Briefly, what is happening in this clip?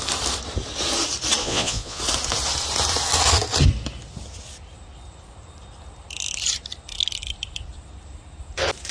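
A blade cutting through a rigid expanded-polystyrene foam insulation board (DuroSpan R10), a scratchy tearing sound in many short strokes.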